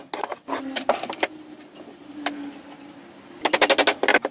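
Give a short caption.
Cordless AEG impact driver driving screws into pallet timber, in several bursts of rapid clattering with pauses between, and a few single knocks in the gaps.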